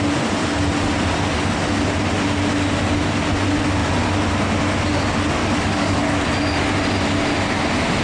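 Steady air-conditioning hum in a café: a constant low drone and a faint higher tone over an even hiss of moving air.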